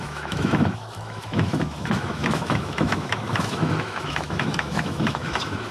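A loaded boat pushed on a kayak cart over a trail of dry leaves: the cart and hull rattle and the leaves and twigs crackle, with footsteps thudding about once a second.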